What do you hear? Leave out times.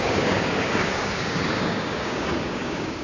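Small ocean waves breaking and washing up a sandy beach.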